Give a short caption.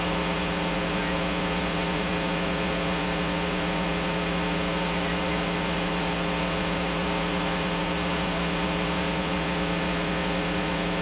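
Steady electrical hum and buzz from a sound system, with a rich row of overtones.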